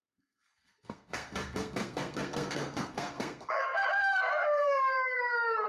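Aseel rooster beating its wings in a quick run of about ten claps, about four a second, then crowing: one long, loud call that starts about halfway through and falls in pitch toward the end.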